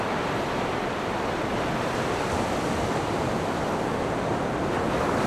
坂里沙灘, Beigan Township - At the beach
At the beach, Sound of the waves
Zoom H6 +RodeNT4